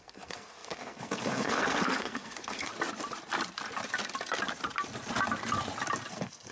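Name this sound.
handling noise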